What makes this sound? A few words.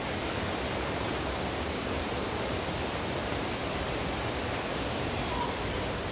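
waterfall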